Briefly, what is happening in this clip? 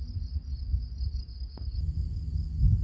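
Looped background track of crickets chirping: a steady, high, rapid chirring over a low rumble.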